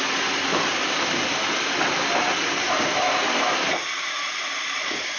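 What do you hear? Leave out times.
Mitsui Seiki HJ63A horizontal machining center hissing steadily through a pallet change.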